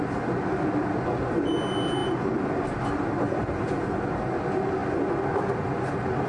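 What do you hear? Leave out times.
Electric tram running along its track, heard from inside the driver's cab: a steady rumble of wheels on rails and traction drive.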